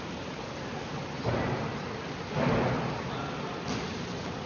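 Steady rumbling hiss with two dull thuds a little over a second apart, the second louder.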